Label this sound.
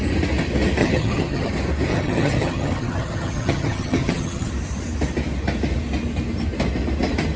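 freight train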